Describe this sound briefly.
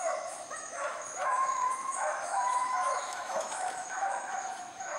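Tropical forest ambience: a steady, high-pitched pulsing insect trill.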